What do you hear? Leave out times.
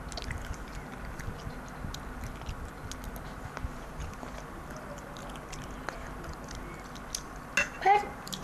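A girl chewing and slurping spicy instant noodles, with soft wet mouth clicks.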